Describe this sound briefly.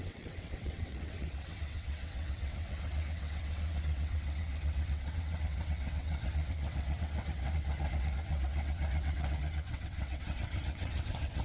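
A 1978 Ford F-250 pickup's engine running as the truck is driven out of a shop bay and across a lot.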